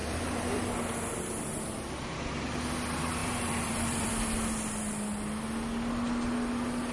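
Tractor-trailer semi-truck passing close by: steady engine drone with tyre and road noise.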